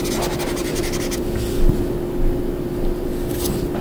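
Felt-tip marker scribbling on paper in quick back-and-forth strokes. The strokes stop about one and a half seconds in, and a few more come near the end.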